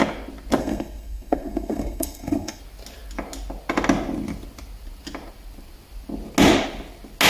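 Small clicks and scrapes of hand work on a switch insert in a flush wall box while it is screwed tight, then two sharp knocks less than a second apart near the end.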